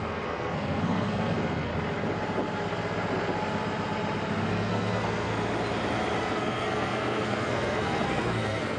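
Diesel engine of a heavy military tractor truck running steadily as it pulls an empty multi-axle lowboy trailer slowly along a gravel road.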